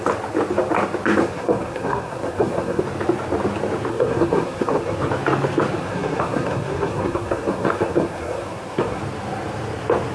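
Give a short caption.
A silicone-coated whisk stirring a thick yogurt and mayonnaise marinade in a bowl.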